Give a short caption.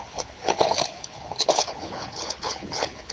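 Red fox chewing and biting food, a run of quick, irregular crunches and clicks.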